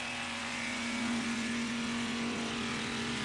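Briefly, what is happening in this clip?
DENIS CIMAF forestry mulcher on a tracked skid-steer running under load, its drum grinding brush and throwing chips, over the steady drone of the machine's engine.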